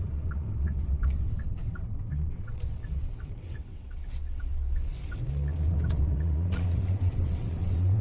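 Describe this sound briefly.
In-cabin sound of a 2020 Kia Soul EX's 2.0-liter four-cylinder engine and road rumble.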